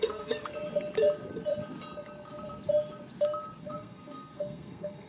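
Sheep bells clanking irregularly as the flock stands and shifts about, a few strikes a second, all on the same ringing pitch.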